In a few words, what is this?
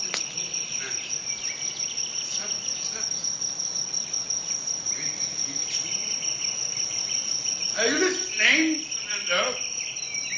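insect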